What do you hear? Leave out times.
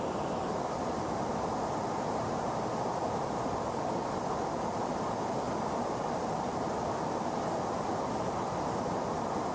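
Steady rushing noise of airflow and jet engines, heard from inside an aerial refuelling tanker in flight.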